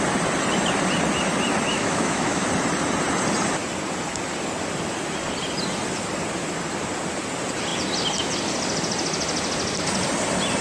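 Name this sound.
knife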